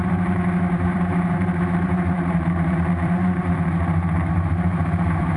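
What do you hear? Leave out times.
Homemade quadcopter's four Turnigy 2217 1050kv brushless outrunner motors spinning 10x4.5 slow-fly propellers in flight, heard from the GoPro on board: a steady hum of several tones that shift a little in pitch as the motors change speed.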